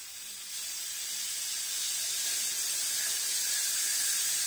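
Compressed air hissing steadily through a hose into a filter element submerged in oil, blowing the filter through at no more than 1.5 atmospheres to purge it.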